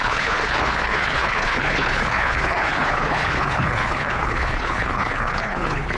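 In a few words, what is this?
applause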